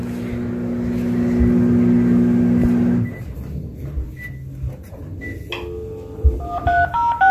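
A steady low hum that cuts off about two and a half seconds in. Near the end comes a click, then a cordless phone's keypad tones as a number is dialed: a quick run of short two-note beeps, one per key.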